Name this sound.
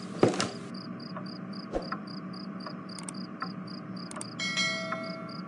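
cricket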